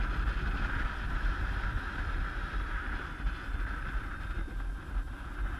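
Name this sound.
wind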